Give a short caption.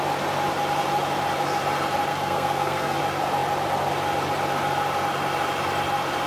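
Piston engine and propeller of a light single-engine airplane droning steadily inside the cockpit, with rushing airflow, during the final approach to landing.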